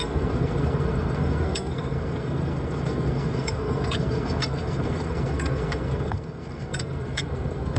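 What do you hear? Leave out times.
A steady low mechanical hum, with scattered light clicks and knocks as coolant hoses and fittings are handled around an engine's air compressor.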